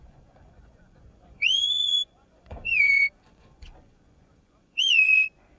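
A sheepdog handler's whistle commands to a working border collie: three short, clear blasts, the first rising and then held, the second falling, the third a quick rise and fall.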